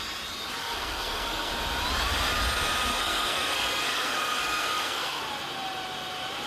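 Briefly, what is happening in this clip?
JASHEN V16 cordless stick vacuum running over a hard floor, sucking up dirt.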